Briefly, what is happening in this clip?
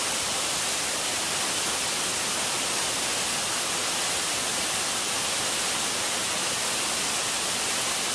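Waterfall plunging down a rock face: a steady, unbroken rush of falling water.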